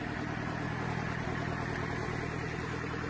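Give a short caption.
Old tractor engine running steadily at a constant speed.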